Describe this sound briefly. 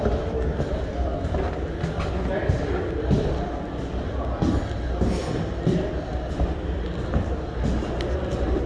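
Indistinct voices of people talking in the background of a large indoor space, none of it clear enough to make out, with faint scattered knocks and steps.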